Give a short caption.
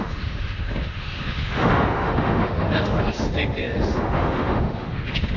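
Strong wind buffeting the microphone in a steady roar, with water rushing and splashing along the hull of a small sailboat beating upwind through chop, rising and falling in surges.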